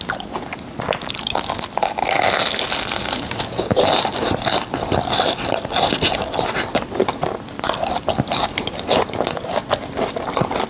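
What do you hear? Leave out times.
Crispy fried churros with a filling being bitten and chewed close to a clip-on mic: dense crunching of the crust with wet chewing in between.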